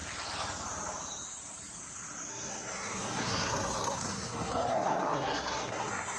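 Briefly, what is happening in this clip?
Outdoor ambience with a steady high-pitched insect drone.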